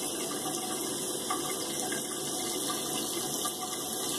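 Bathroom sink faucet running steadily, an even rush of flowing water.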